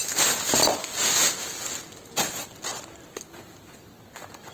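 Clear plastic packing bag rustling and crinkling as small parts are taken out of it. For the last three seconds it goes quieter, with a few scattered light clicks and taps.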